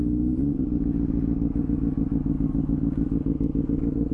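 Benelli 600i's inline-four engine idling loud through an SC Project slip-on exhaust. The revs rise briefly in the first second, then settle to a steady, fast-pulsing idle.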